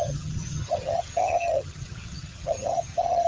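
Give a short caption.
A dove cooing: short rising-and-falling coos repeated steadily, mostly in pairs, with occasional low rumbles.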